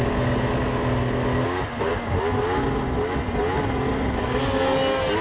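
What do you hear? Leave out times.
Yamaha Mountain Max 700 snowmobile's two-stroke triple engine running hard through deep powder, its pitch rising and falling over and over as the throttle is worked.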